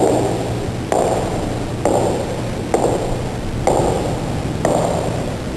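Sharp metallic pings repeating evenly about once a second, each ringing out briefly, over a steady low hum.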